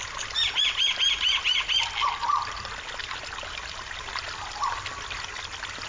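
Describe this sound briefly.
A bird calling.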